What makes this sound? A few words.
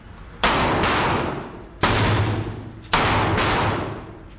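pistol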